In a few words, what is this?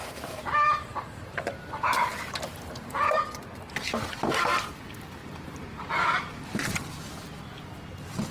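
chicken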